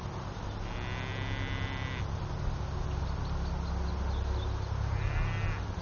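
Two faint sheep bleats, a longer one about half a second in and a shorter one near the end, over a steady low rumble.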